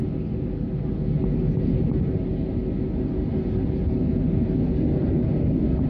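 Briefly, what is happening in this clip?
Jet airliner heard from inside the cabin while it taxis onto the runway: the engines running at low power as a steady rumble with a held hum, with a few light knocks from the undercarriage as it rolls.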